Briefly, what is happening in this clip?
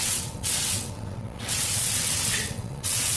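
Paint spray gun hissing in repeated passes as the trigger is pulled and released.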